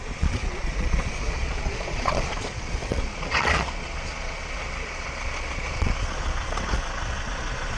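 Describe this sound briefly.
Ford Ranger Raptor pickup crawling over a rocky stream bed, its engine running at low revs under a steady rumble.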